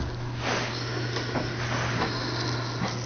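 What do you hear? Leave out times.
A small bell jingling in short bursts, several times, as a kitten plays with a dangled toy, over a faint low hum.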